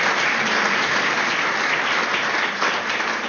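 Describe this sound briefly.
Audience applauding.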